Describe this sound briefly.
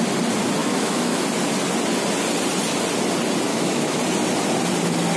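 Regency Tornado TW-14 14-inch metal wall fan running.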